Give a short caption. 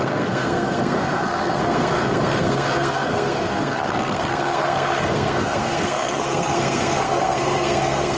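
Army helicopter hovering low, its rotors and turbine making a loud, steady drone with a constant low hum and rapid fluttering chop.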